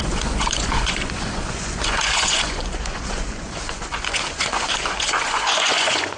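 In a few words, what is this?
footsteps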